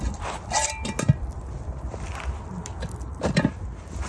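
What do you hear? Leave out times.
Metal clinks and clanks from a cast iron Dutch oven and its wire bail handle as the pot is handled and set down on a bed of coals: a few separate knocks that ring briefly.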